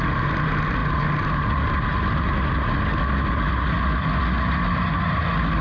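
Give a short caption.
Dirt-track pro truck's engine running hard, heard from inside the cab, at a fairly steady pitch that rises and dips a little, with a constant high whine above it.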